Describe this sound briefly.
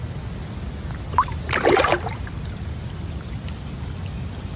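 Steady rain falling on the river and shore, an even hiss.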